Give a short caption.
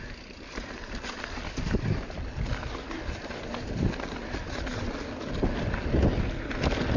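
Mountain bike rolling along a dry dirt singletrack, heard from the bike: a steady rush of tyre and wind noise, broken by irregular knocks and rattles as the bike goes over bumps.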